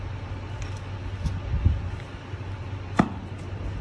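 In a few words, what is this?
cutting torch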